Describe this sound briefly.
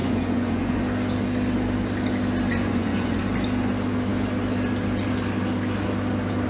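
Reef aquarium pumps running with a steady low hum, with water circulating in the tank system.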